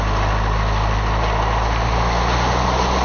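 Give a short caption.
Land Rover ambulance camper's diesel engine running under load while driving off-road, its note stepping up and down with engine speed, over rushing tyre and wind noise. The sound breaks off abruptly a few times.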